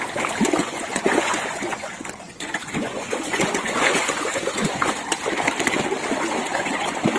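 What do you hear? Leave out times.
Thousands of toman (giant snakehead) fish splashing and thrashing at the water's surface as they feed.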